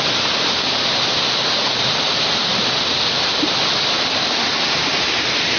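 Small waterfall pouring over rock into a pool, a steady, even rush of falling water.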